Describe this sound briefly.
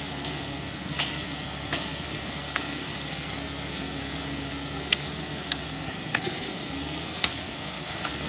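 Hino FM 260 TI truck's six-cylinder diesel running steadily to drive its loader crane's hydraulics.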